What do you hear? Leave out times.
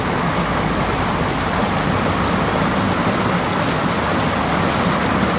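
Steady rush of river water pouring over a low concrete weir into a shallow pool.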